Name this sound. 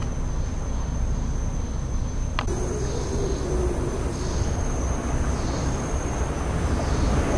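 howler monkey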